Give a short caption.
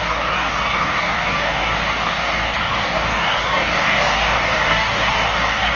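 Heavy diesel engine of earthmoving machinery running steadily, getting gradually louder.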